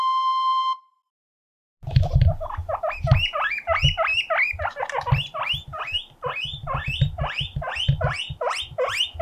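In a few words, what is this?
guinea pig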